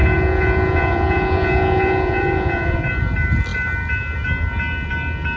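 Union Pacific freight locomotive's air horn sounding a steady blast that stops about halfway through, over the low rumble of the train, while a grade-crossing warning bell keeps ringing.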